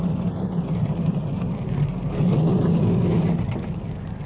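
Riding lawn mower's small engine running as the mower drives by. It gets louder for about a second midway, with a rushing noise, then fades.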